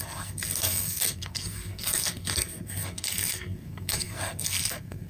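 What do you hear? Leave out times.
Paper stickers being peeled off their backing sheet and pressed down onto a sticker-book page. The sound is a string of irregular soft crackles and rustles.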